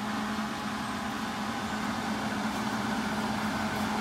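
A steady machine hum at one low pitch, with a faint even hiss above it and no change in speed or strength.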